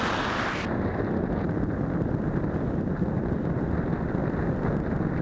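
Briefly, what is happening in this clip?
Wind rushing over the microphone of a keychain camera on the wing of a gliding RC sailplane: a steady buffeting rumble.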